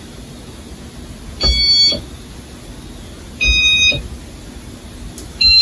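Casablanca Victorian II ceiling fan's Inteli-Touch control beeping three times, about two seconds apart, each beep about half a second long and a little higher in pitch than the one before, each starting with a soft click. The beeps mark the fan being stepped up through its speeds.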